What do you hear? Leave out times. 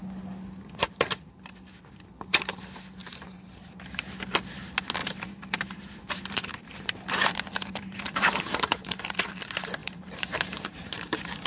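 Plastic packaging of an Armour Lunchmakers snack kit crinkling and tearing as it is opened: the film lid peeled off the plastic tray and a wrapped portion unwrapped.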